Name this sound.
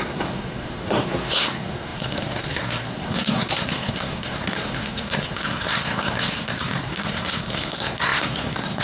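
foil wrapper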